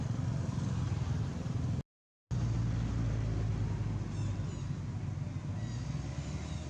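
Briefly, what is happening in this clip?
Steady road traffic noise, the low hum of passing cars and motorbikes.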